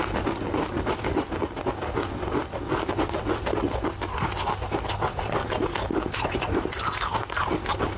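Close-miked chewing of a crispy, crumbly buckwheat snack: rapid, irregular crunches and wet mouth sounds, several a second.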